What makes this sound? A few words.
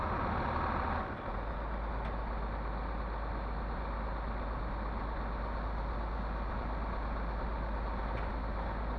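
excavator engine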